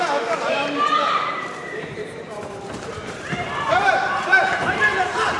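Voices shouting from the crowd around a kickboxing ring, with a sharp thud of a strike landing about four and a half seconds in.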